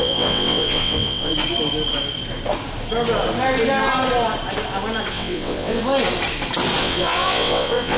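Fencing blades striking each other during a bout: one sharp metallic clash about six and a half seconds in, then a quick run of clashes and clicks near the end, over voices.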